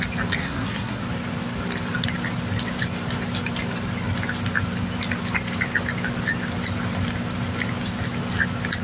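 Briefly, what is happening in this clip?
Cat eating wet pâté from a glass saucer: faint, irregular wet clicks of lapping and chewing as its tongue works over the near-empty plate, over a low steady hum.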